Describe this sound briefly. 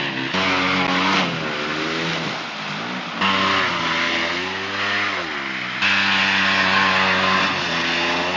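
Ski-Doo Bravo snowmobile two-stroke engines revving hard, the pitch rising and falling again and again.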